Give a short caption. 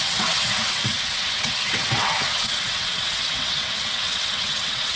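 Chicken pieces sizzling as they fry in a metal wok.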